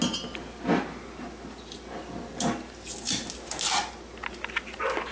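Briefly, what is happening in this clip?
Irregular sharp clicks, taps and light scrapes as the lid of a jar of honey is handled and prodded with a thin utensil in an attempt to open it.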